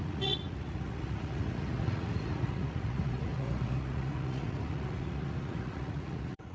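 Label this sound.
level crossing alarm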